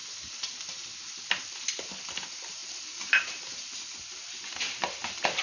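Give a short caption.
Hands rubbing spice paste into raw rib meat on a steel plate: wet, sticky smacks and taps over a steady faint hiss.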